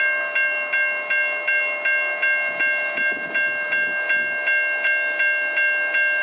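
Railroad grade-crossing warning bell ringing in an even, rapid rhythm of about three strikes a second while the crossing is activated. It cuts off suddenly near the end, leaving a steady rushing noise.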